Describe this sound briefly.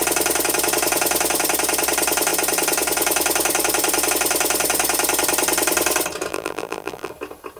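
Vintage toy steam engine running fast on compressed air with a rapid, even beat.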